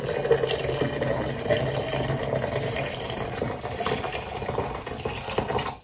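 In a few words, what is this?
french press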